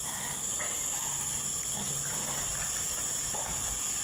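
Male alpacas wrestling on dirt: low grunting with a few sharp scuffs and knocks of their feet, over a steady high drone of insects.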